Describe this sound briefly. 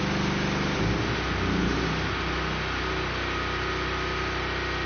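Portable generator engine running steadily while powering the house, loaded by the newly started HVAC system.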